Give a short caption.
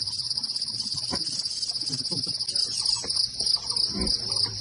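A shrill, steady chorus of insects.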